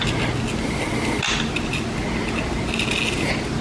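A single sharp click about one and a half seconds in, with a few fainter ticks, over quiet room tone.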